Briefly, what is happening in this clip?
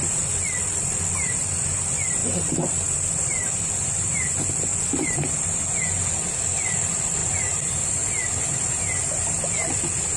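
Night insect chorus.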